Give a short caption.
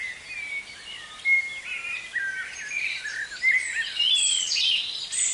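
Wild birds singing and chirping. Several overlapping songs make a busy, continuous chorus of quick, high, twittering notes.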